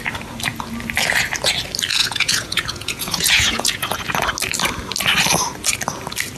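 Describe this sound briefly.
Crunchy food being chewed and bitten: irregular crunches with short pauses between them.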